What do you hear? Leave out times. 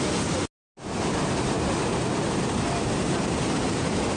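Loud, steady rush of the Rhine Falls' water plunging close up, a dense roar of falling water.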